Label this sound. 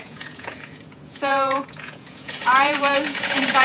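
sewing machine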